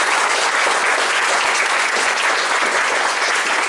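Audience applauding: many people clapping in a dense, steady wash that begins to thin out near the end.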